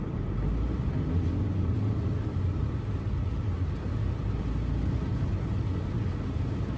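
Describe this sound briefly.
Steady low rumble of a car driving, heard from inside the cabin: engine and tyre noise.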